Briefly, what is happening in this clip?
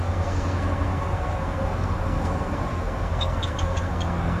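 Small songbirds giving short, high chirps now and then.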